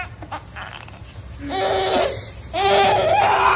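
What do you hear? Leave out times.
A baby laughing hard in bursts of belly laughter.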